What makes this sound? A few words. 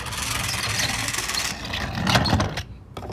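toy train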